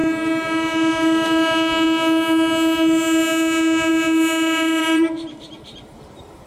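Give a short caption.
Indian Railways EMU local train sounding its horn.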